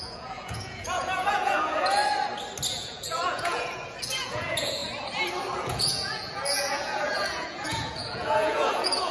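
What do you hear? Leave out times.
Indoor volleyball rally: sharp smacks of the ball off players' hands and arms and the floor, amid players' and spectators' voices echoing in a large gymnasium.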